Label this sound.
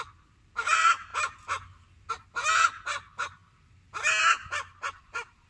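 goose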